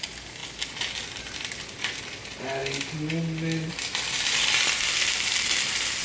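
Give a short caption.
Ground beef sizzling in a hot frying pan.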